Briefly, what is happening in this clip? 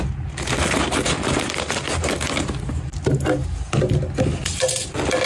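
Dry freeze-dried cat treat cubes rattling and scraping against a clear plastic storage canister as it is handled. The canister's snap-on lid closes with sharp clicks, and there are stretches of rustling from packaging and a paper label roll.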